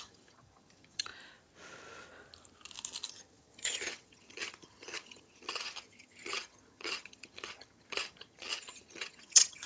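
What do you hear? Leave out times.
Close-miked chewing and crunching as cucumber dipped in butter sauce and crab meat are eaten, with soft clicks and crackles throughout.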